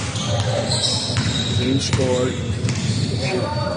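A basketball being dribbled on a court floor, a few sharp bounces at uneven intervals.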